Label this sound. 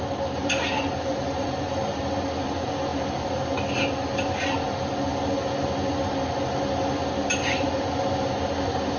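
spatula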